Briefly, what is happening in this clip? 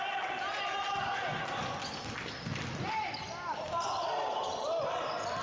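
Live basketball play on a hardwood gym floor: the ball bouncing as it is dribbled, sneakers squeaking in short bursts, and players' voices calling out, all echoing in a large hall.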